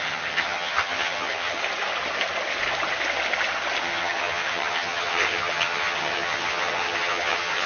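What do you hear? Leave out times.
Small waterfall: thin streams of water falling down a rock face and splashing into a shallow pool, a steady trickling splash.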